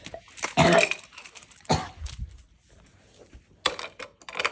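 Wooden toy trains and wooden track pieces knocking and clattering together in a few separate sharp knocks, with a short throaty noise about half a second in.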